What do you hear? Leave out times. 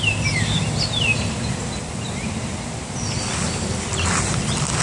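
Bird calling.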